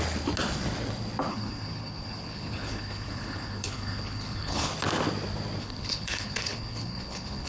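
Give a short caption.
Scattered sharp clicks and taps of a screwdriver working the screws on a string trimmer's engine housing.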